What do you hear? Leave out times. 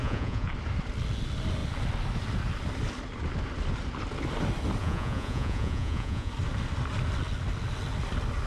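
Wind buffeting the microphone of a camera riding on a mountain bike, over a steady low rumble of tyres on a wet dirt trail, with a few small knocks from bumps.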